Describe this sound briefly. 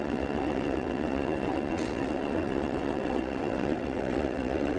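Class 20 diesel-electric locomotive's English Electric eight-cylinder turbocharged diesel engine idling at a standstill: a steady drone with a constant high whistle over it.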